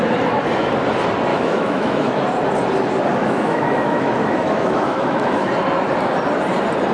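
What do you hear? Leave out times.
Dogs barking and yipping over steady crowd chatter.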